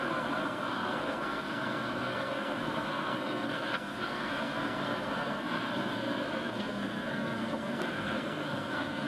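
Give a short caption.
Busy street ambience: a crowd's mingled chatter over the steady noise of road traffic.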